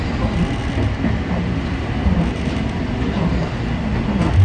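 Ohmi Railway electric train running along the line, heard from inside the car: a steady low rumble, with a single louder knock near the end.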